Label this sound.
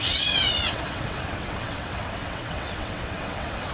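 catbird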